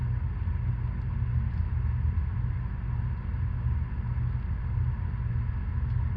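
Steady low hum of background room noise, with a few faint ticks.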